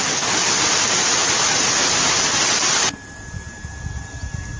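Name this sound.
rain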